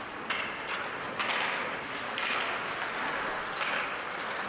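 Ice hockey rink during play: a steady crowd and arena din with about four sharp knocks, such as pucks and sticks striking the boards, each leaving a short echo.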